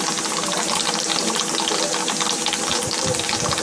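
Water boiling in the pot of a copper alembic still on a gas burner: dense, irregular crackling and ticking over a faint steady hum.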